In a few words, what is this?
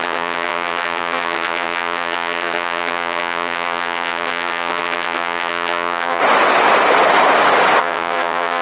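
stream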